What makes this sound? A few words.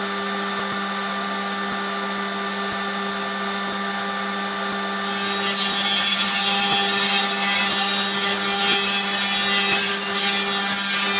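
table saw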